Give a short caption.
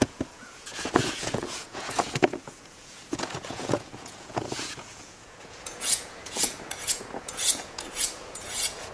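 Large kitchen knife slicing a yellow bell pepper on a wooden cutting board.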